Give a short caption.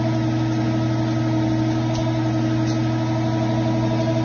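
Electric motor rig running with its output shorted, giving a steady hum of several tones whose pitch does not change, with faint high ticks now and then.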